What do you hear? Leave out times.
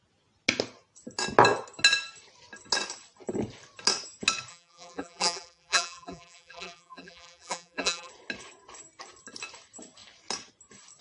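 Hands kneading minced turkey in a glass bowl, repeatedly knocking and clinking against the glass with a brief ring each time.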